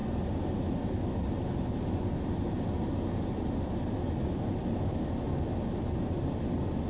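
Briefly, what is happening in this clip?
Steady rushing background noise with a low rumble, even throughout, with no distinct events.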